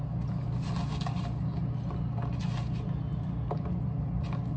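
A steady low hum runs throughout, with a few faint crinkly crackles as Flamin' Hot Cheetos are handled and laid onto a sandwich on a paper plate.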